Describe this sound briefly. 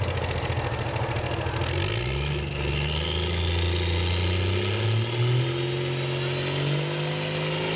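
Limited pro stock semi truck's diesel engine pulling under full load.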